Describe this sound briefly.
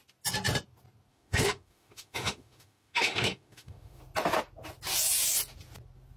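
Kitchenware and household gadgets being handled: a string of separate clicks, knocks and clatters, with a few longer hissing stretches.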